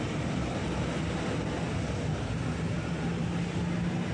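Steady background traffic noise: an even rumble with a low constant hum.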